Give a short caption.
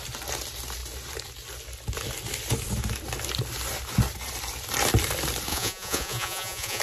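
A plastic Priority Mail poly mailer being cut into with a small folding knife and torn open by hand: crinkling and tearing plastic with scattered sharp clicks and taps.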